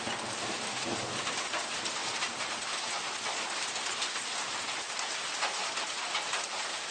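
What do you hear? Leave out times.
Heavy downpour falling hard on pavement and a parked car: a steady, dense hiss of countless small impacts.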